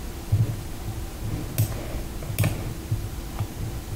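Two sharp computer clicks less than a second apart, with a few faint low knocks around them, against near silence.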